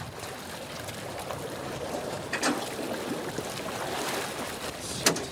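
Floodwater sloshing and splashing around a rescuer struggling in it beside a submerged car, with two sharp knocks, about two and a half seconds in and again near the end.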